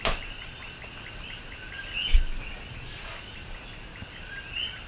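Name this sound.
outdoor ambience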